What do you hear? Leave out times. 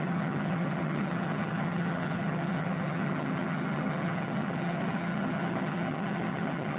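Hook truck's engine running steadily while it powers the Palfinger hooklift lifting a loaded roll-off dumpster off the ground.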